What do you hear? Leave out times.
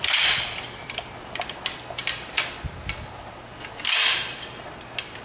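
Telescoping steel high-low bar of a Merits electric bed being extended hole by hole.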